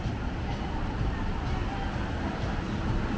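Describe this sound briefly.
Outdoor street ambience: a steady low rumble with faint voices in the background.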